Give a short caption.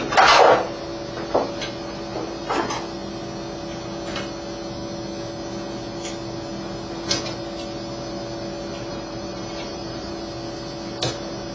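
Scattered clicks and knocks of the small metal and plastic parts of a 250-volt plug being handled and fitted together on a workbench.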